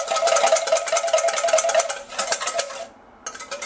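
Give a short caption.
Wire whisk beating an egg, milk and sugar batter in a stainless steel bowl.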